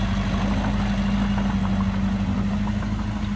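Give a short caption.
Heavy diesel engine of earthmoving machinery running steadily with a deep, even hum.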